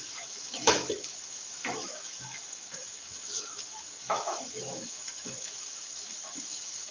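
Spatula stirring and scraping chopped chicken and green chillies around a black frying pan, with a sharper scrape about a second in and a cluster of scrapes and knocks around four to five seconds, over a steady high hiss.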